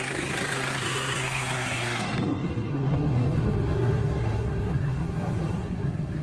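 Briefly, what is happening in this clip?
The Cheviac's carbureted car engine running with a steady drone.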